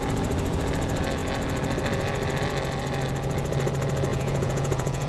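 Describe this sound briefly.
Loud, steady engine drone with a fast, even pulse and little change in pitch.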